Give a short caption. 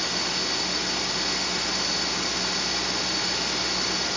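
The cutter-head spindles of a Weinig Unimat Star 1000 moulder start one after another. Each spins up with a rising whine and settles into a steady high-pitched hum at its 8,000 rpm running speed.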